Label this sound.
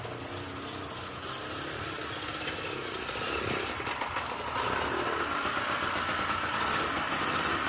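auto-rickshaw engine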